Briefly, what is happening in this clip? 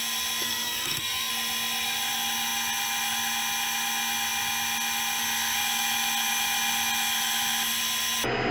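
Bench-top band saw running with a steady whine while cutting a small block of wood.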